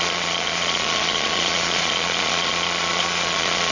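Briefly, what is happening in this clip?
Portable generator's engine running steadily at a constant speed, fed by wood gas from a charcoal gasifier with its gasoline supply turned off.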